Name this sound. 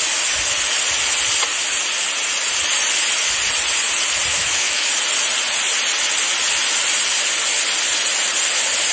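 rain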